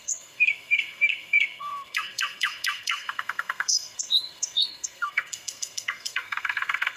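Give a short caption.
A nightingale singing: loud phrases of rapid repeated notes, dry clicking rattles and short whistles, with brief pauses between phrases.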